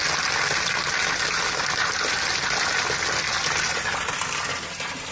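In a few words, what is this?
running water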